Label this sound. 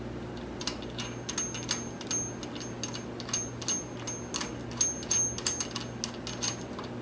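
brake clevis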